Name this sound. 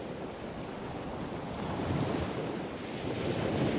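waves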